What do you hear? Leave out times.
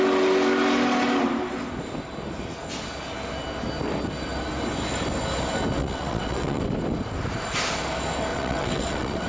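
Union Pacific 4014 Big Boy steam locomotive's chime whistle sounding a chord of several pitches.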